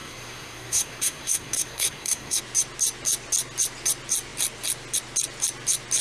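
A chalk pastel stick being scraped in quick, regular strokes, about four a second, starting a little over half a second in, shaving powder off the stick.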